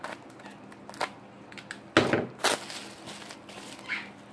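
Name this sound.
bubble wrap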